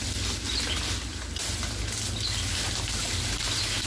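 Outdoor ambience among dense trees: a few faint, short high chirps and two sharp clicks, the louder one near the end, over a low steady rumble.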